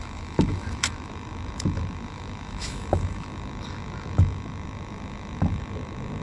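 Water slapping against the hull of a small boat in soft low thumps about every second and a quarter, over a steady electric hum, with a few faint light clicks.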